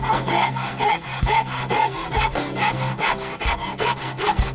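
Handsaw cutting into a red oak tenon, trimming it: steady back-and-forth rasping strokes through the hardwood, about two a second.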